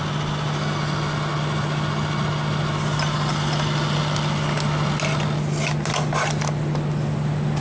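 Steady low machine hum at one unchanging pitch, with a few short clicks about five to six seconds in.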